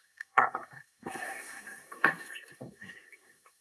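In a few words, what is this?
mouth sounds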